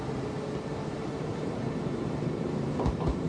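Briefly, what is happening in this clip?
Odakyu 1000 series electric train approaching and running past, its rumble growing steadily louder.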